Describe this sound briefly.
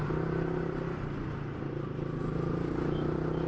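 Motorcycle engine pulling uphill on a steep mountain climb, its pitch rising and falling with the throttle.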